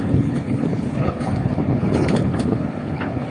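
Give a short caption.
Hyundai Robex 305LC excavator's diesel engine running steadily as it travels on its steel tracks.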